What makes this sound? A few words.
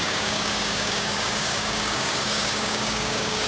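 combine harvester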